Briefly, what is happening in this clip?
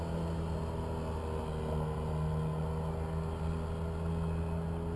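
Yamaha 3 hp two-stroke outboard motor running steadily on a small boat.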